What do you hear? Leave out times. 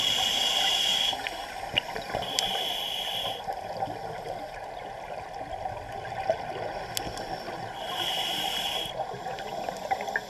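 Scuba diver breathing through a regulator underwater: short hissing inhalations with a thin whistle alternate with long bubbling bursts of exhaled air.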